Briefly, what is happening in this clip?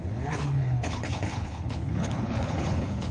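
A car engine revving and accelerating, its pitch rising and falling several times.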